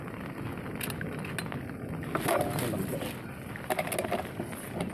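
A single sharp, suppressed shot from a Predator Bocap PCP air rifle about two and a half seconds in, followed about a second and a half later by a few light metallic clicks.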